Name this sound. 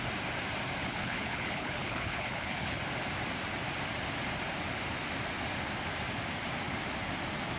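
waterfall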